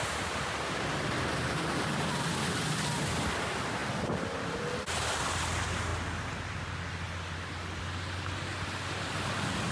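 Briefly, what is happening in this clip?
Vehicles driving through deep standing water on a flooded road, their tyres throwing up spray with a rushing, splashing hiss that swells as each one passes.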